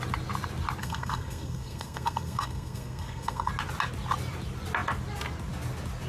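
Irregular light clicks and taps of small tools and parts handled on a wooden workbench (a soldering paste tin, tweezers, scissors, LED strip), busiest about halfway through, over a steady low hum.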